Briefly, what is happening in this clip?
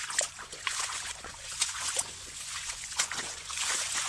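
Water trickling and splashing, with many small, irregular splashes.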